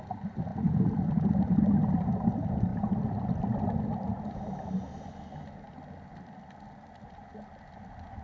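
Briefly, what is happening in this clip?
Scuba diver breathing through a regulator underwater.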